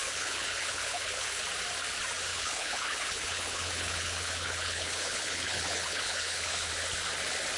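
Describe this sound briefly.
Creek water running steadily in the background.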